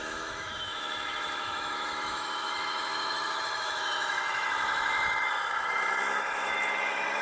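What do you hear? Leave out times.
Remote-control scale model Caterpillar D9 bulldozer running and crawling over gravel. Its drive gives a steady whine of several tones that rises and falls in pitch as it moves.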